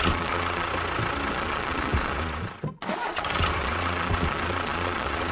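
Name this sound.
motor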